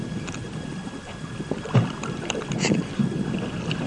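Wind noise on the microphone and water moving around a small fishing boat, with a few faint, irregular clicks and knocks.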